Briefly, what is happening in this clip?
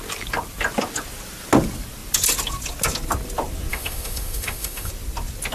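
Handling sounds in a small fishing boat.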